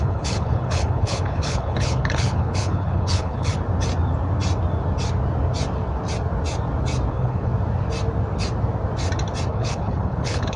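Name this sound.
clicking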